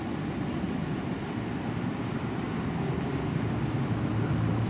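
Road traffic at a junction: cars and a van driving past with a steady low rumble of engines and tyres, growing a little louder near the end, when some light rattling clicks come in.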